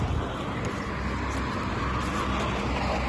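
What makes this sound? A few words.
traffic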